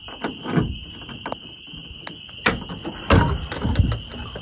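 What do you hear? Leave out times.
Key going into and turning in the side storage-compartment lock of a 1970 VW single cab: a run of small metal clicks and knocks.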